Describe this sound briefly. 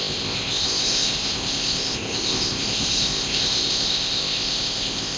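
Robust cicadas (minmin-zemi, Hyalessa maculaticollis) singing in a tree: a dense, continuous high-pitched buzz that pulses in strength.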